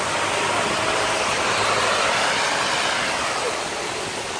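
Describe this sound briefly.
Traffic on a rain-wet street: a double-decker bus drives past with a low engine hum and steady tyre hiss.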